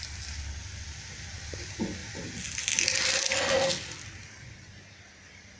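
A spatula scraping against a hot tawa as it slides under a cooked chapati, a brief rasp about two and a half seconds in, over a faint low hum.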